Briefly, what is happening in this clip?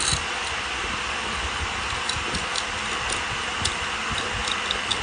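Hand deburring tool's swivel blade scraping along the machined edge of an aluminum cylinder head's combustion chamber, shaving off the sharp burr: faint scattered ticks and scrapes.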